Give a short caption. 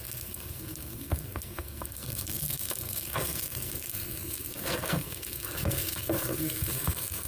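Pupusas sizzling faintly on a nonstick electric griddle as their cheese filling bubbles and oozes out.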